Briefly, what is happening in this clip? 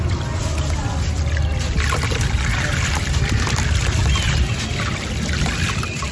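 A large dry sand-cement chunk crumbling in the hands, gritty crackles with sand and grains pattering into a tub of water, over a steady low rumble.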